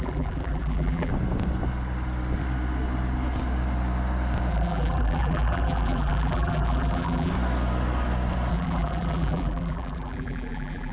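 Kioti CK35 compact tractor's diesel engine running steadily while its rear-mounted rotary sweeper brush scrubs a dirt surface, with a few sharp clicks in the first couple of seconds. The sweeping noise grows louder as the tractor passes close about halfway through, then the sound changes abruptly near the end.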